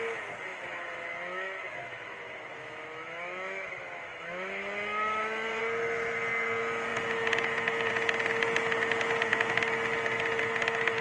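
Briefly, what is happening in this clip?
Snowmobile engine running at a steady cruising speed.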